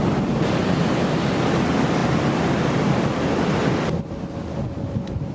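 Wind rushing over the microphone and water washing past on the open deck of a moving tour boat. The noise drops quieter about three and a half seconds in, leaving a fainter rush with a faint steady hum underneath.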